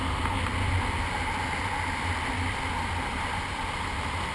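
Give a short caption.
Steady wash of breaking surf and foaming whitewater around a kayak, with a few brief knocks.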